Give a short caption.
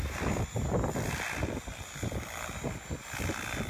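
Radio-controlled helicopter flying aerobatics: its rotor blades whoosh in repeated surges that swell and fade as it manoeuvres and passes, with wind rumbling on the microphone.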